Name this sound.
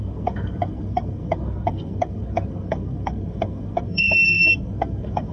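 car indicator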